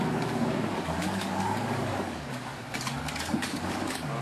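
Rock-crawler buggy's engine revving up and down under load as it climbs over boulders, with a cluster of sharp knocks and cracks about three seconds in as the tyres and chassis grind on the rock.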